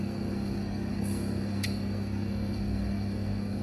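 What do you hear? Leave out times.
Steady low machine hum holding the same pitch throughout.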